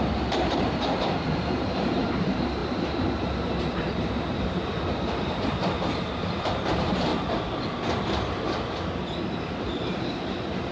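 A PATH PA-5 subway car running through a tunnel, heard from inside the car. There is a steady rumble of wheels on rail, with a few sharp clicks near the start.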